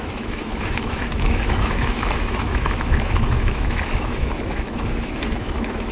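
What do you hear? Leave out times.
Wind buffeting the microphone over mountain bike tyres rolling on a dirt singletrack, a steady rumble and hiss.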